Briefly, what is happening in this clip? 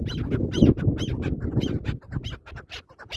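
Chukar partridges calling.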